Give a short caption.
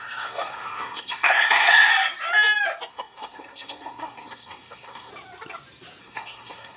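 Gamefowl roosters crowing again and again.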